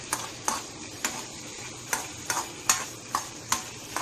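A metal spoon knocking and scraping against a wok about eight times while stirring chicken and pumpkin pieces frying in oil, over a steady, quiet sizzle.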